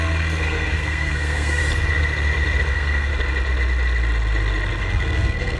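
Vehicle engine running under way, heard from an onboard camera with rushing wind noise; the engine note drops about two and a half seconds in and stays lower.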